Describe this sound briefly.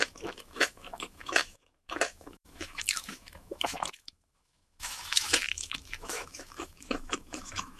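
Chewing and crunching while eating a burger: crunchy bites and chewing come in bursts, broken by short pauses.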